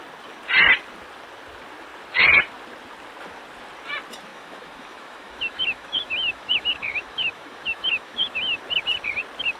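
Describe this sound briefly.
Wild animal calls, frog- and bird-like: rapid high trills and short chirps, repeating in clusters.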